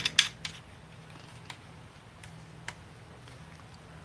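Small clicks and light scrapes of a baitcasting reel being seated into a rod's reel seat by hand, busiest in the first half-second, then a few isolated ticks as the fitting is snugged down.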